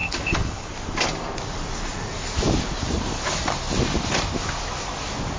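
Nissan E52 Elgrand's power sliding door opening: two short high beeps about half a second in, then the door motor running steadily, with a few sharp clicks.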